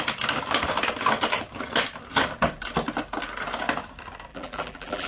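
Stiff clear plastic packaging crackling and clicking as it is bent and dented to free a trapped figure: quick irregular clicks that thin out and get quieter in the second half.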